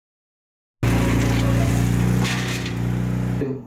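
Wheel loader's diesel engine running steadily at a constant pitch. It starts abruptly about a second in and cuts off suddenly shortly before the end.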